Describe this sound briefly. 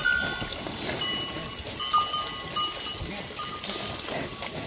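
A small brass bell on a cow's collar clanking irregularly as the cow drinks at a trough and moves its head.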